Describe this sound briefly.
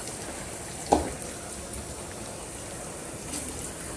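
Battered spinach pakoras deep-frying in medium-hot oil in a kadhai: a steady sizzle with small crackling pops. A few sharp, louder knocks come through.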